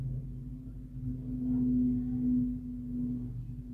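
A low, steady hum of two sustained tones, the higher one swelling about two seconds in and easing off again.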